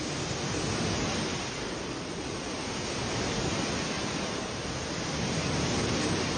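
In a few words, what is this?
pool water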